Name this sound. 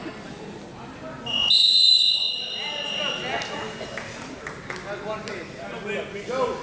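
whistle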